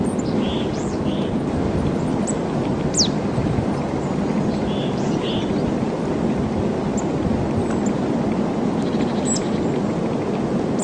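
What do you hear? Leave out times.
Small songbirds giving short, high chirps and thin calls over a steady low rushing background.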